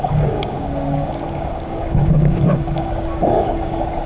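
Muffled underwater sound from a camera held beneath the sea surface: water sloshing and thudding against the camera housing as the snorkeler swims, with three dull thumps in the second half. A faint steady hum starts about a second in and runs on.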